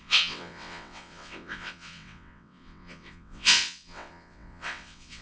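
Playing cards being thrown across a small room: a few short swishes and light taps, the loudest about three and a half seconds in.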